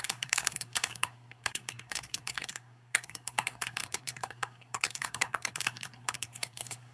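Typing on a computer keyboard: quick runs of keystroke clicks, with a short pause about three seconds in, then more typing that stops shortly before the end. A faint steady low hum sits underneath.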